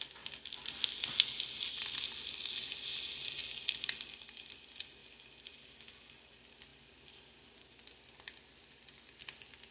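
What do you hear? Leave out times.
Food sizzling in a hot frying pan as it is stirred.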